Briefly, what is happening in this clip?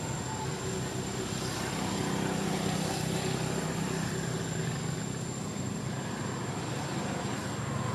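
Steady background motor-traffic noise.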